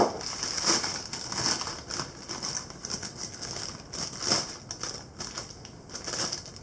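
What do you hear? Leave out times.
Plastic wrapping crinkling in irregular rustles as a quick-change tool holder is unwrapped by hand.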